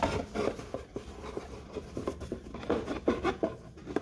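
Handling noise from cotton-gloved hands turning over a Baume & Mercier watch presentation box: a scatter of soft rubs and light taps.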